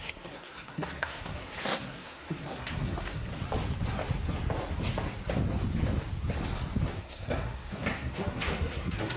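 Footsteps on concrete stairs and floors, a person climbing a stairwell and walking through a corridor, with a dense rumble that builds from about two and a half seconds in.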